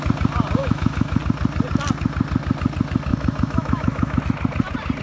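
Single-cylinder diesel engine of a two-wheel walking tractor running with a steady, rapid beat while the tractor is bogged in deep paddy mud, its cage wheels spinning. A single sharp click comes about one and a half seconds in.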